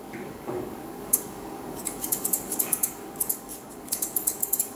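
Long steel grooming scissors snipping through a West Highland terrier's head fur: one snip about one and a half seconds in, then several runs of quick snips.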